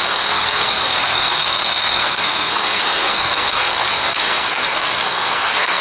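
A steady, high-pitched insect trill on one note that fades out about two-thirds of the way through, over a faint even hiss. Two short sharp clicks sound about one and a half and three and a half seconds in.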